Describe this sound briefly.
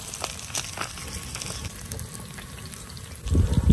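Fish steaks frying in shallow oil on a large flat tawa: a steady sizzle full of sharp crackles and pops.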